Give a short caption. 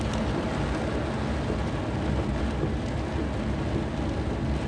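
Very heavy rain drumming on a car's roof and windscreen, heard from inside the car: a loud, steady rush with a deep rumble underneath.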